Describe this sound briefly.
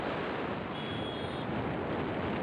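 Steady, loud wind rush buffeting a phone's microphone on a moving motorcycle.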